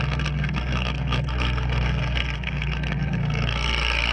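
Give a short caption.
Vehicle engine running steadily while driving along at an even speed, a constant low drone with road noise over it.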